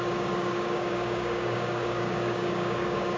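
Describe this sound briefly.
Calpe M-1300-H wood copy lathe running, its motors and dust collection giving a steady mechanical hum with a constant tone.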